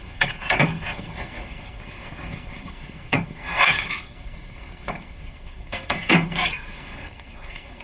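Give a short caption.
Metal spoon and spatula scraping and clinking against a cooking pot and a metal serving tray as stuffed peppers are lifted out and set down, in three short bursts of clatter.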